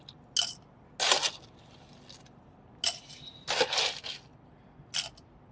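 Ice cubes lifted with metal tongs from a stainless steel ice tray and dropped into a glass: about six separate clinks and scrapes of ice against metal and glass.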